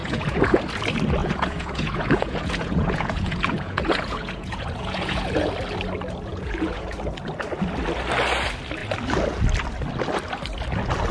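Kober Passage kayak paddle stroking through flat water, the blades dipping and pulling on alternate sides in a steady rhythm of splashes, with one louder splash late on. The thin blade edge cuts into the water easily, with little noise.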